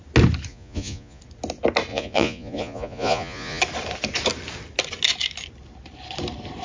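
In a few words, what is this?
drill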